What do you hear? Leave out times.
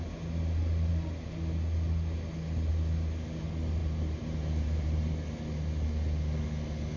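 Seaplane's propeller engines droning loudly as the plane descends to land on the water, heard from the cabin.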